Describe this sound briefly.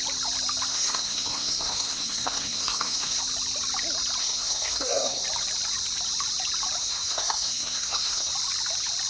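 Water trickling and lapping, many small crackles, over a steady high hiss.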